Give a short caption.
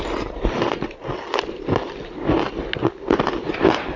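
Close-up chewing of a mouthful of shaved ice: dense, rapid crunching.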